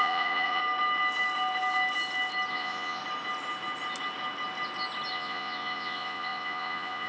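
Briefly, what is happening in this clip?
Dutch level crossing warning bells ringing steadily while the barriers lower.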